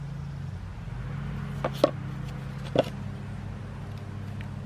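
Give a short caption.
Steady low motor hum, like a distant engine running.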